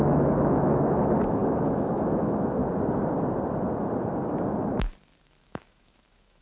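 Steady low roaring rumble of the erupting Vesuvius volcano, with a brief low hum near the start. It cuts off abruptly about four and a half seconds in, leaving near silence with one faint click.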